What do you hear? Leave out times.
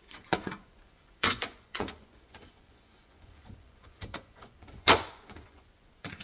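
Hands working on the plastic panels and wire clips inside a refrigerator compartment: irregular clicks, taps and handling noises.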